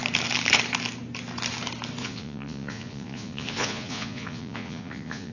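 Pokémon booster pack wrapper crinkling as it is opened by hand: a dense burst of crinkling in the first second, then lighter, scattered crinkles and ticks.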